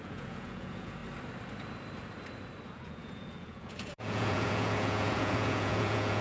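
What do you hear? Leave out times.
Engine and road noise of a moving bus, heard from inside.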